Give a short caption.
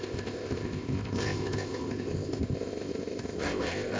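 Chainsaw powerhead on an Alaskan chainsaw mill running.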